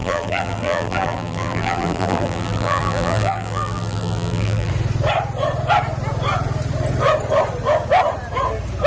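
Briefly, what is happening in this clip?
Dogs barking repeatedly over people's voices.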